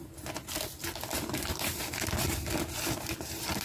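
Clear plastic bag of cardboard puzzle pieces crinkling as it is handled and cut open with scissors: soft, irregular crackling.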